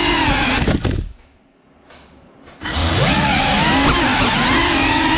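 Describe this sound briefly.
Small FPV quadcopter's motors and propellers whining, the pitch sliding up and down as the throttle changes.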